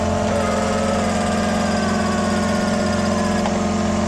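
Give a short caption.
Off-road 4x4 vehicle's engine running at low speed, its pitch drifting gently up and down.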